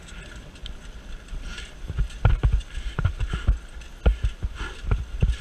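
Mountain bike rattling and knocking as it rides over a bumpy, leaf-covered dirt trail, with a low rumble under it. The knocks are irregular, sparse at first and more frequent from about two seconds in.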